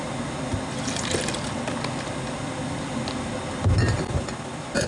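Sweet and sour mix being poured faintly into a metal cocktail shaker tin. Near the end come a thump and then two sharp knocks as the shaker and bottles are handled.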